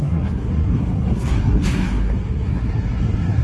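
Steady low rumble of city road traffic, with no distinct events standing out.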